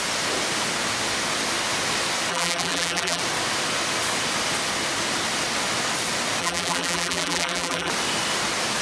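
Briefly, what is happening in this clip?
Steady, even machinery noise of a working box-packing line with conveyors and an overhead air-cushion system.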